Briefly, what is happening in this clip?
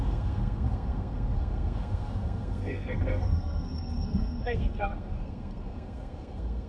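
Car engine and road noise heard from inside the cabin while driving.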